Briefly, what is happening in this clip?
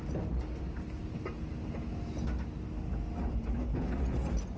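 Caterpillar 320D excavator's diesel engine running steadily under load with hydraulic whine, heard from inside the cab, as the bucket digs through sand and rock.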